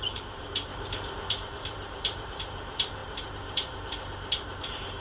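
Transit bus's diesel engine running with a low, steady hum, heard from the driver's seat, with a sharp tick about every three-quarters of a second.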